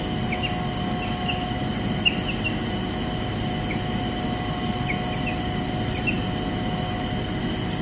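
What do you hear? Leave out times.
Week-old Brahman chicks peeping softly now and then, short single or clustered peeps over a steady high-pitched hum.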